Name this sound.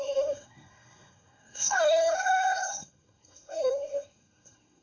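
dog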